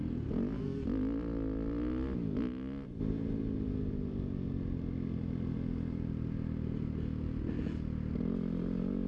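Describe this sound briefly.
Dirt bike engine under way on a gravel road, its pitch repeatedly climbing under throttle and dropping back as the rider shifts and eases off.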